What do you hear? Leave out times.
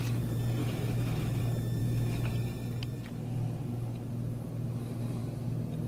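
Steady low hum of room tone, with a few faint clicks.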